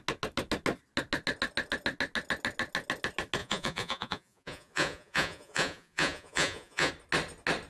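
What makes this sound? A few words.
wood chisel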